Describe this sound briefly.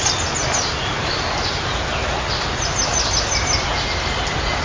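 Wild birds chirping and calling over a steady hiss of heavy rain.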